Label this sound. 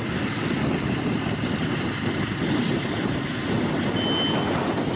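truck engine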